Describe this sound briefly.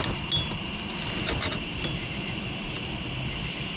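Summer night chorus of insects: a steady shrill trilling with a faster regular pulsing call above it. A few sharp clicks from handling hook and tackle in a boat come through.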